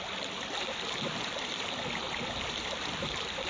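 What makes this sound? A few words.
water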